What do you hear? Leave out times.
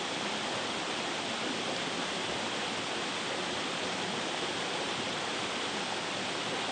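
Small waterfall splashing steadily onto rock.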